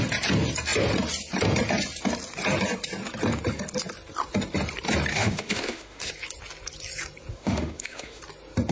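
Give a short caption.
Thick freezer frost being scraped off the freezer wall with a wooden-handled knife.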